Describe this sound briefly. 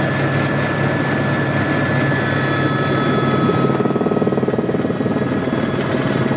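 Helicopter engine and rotors heard from inside the cabin, a loud steady drone with a high whine, as the helicopter descends to land.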